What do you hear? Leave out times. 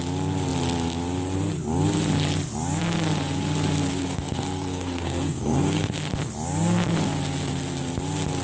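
Husqvarna 542RBS 42cc two-stroke backpack brush cutter running hard with its 2.2 mm nylon line chewing through thick, tall grass.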